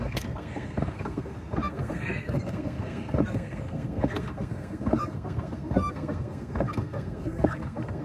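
Pedal boat under way: its paddle wheel churning water as it is pedalled, with wind on the microphone.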